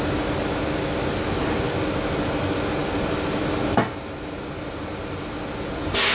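A standing passenger train's ventilation and auxiliary equipment humming steadily; about three and a half seconds in it cuts off with a sharp clunk and the hum drops. Near the end comes a short, loud hiss of released compressed air.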